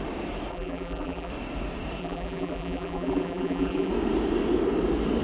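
Boeing 737-800's CFM56-7B turbofan engines running as the airliner taxis, a steady jet rumble with a faint high whine. The engine noise swells about four seconds in.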